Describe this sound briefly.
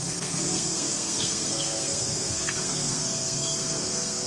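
Steady high-pitched insect chorus, a continuous shrill buzz, with faint low hum and a few small ticks underneath.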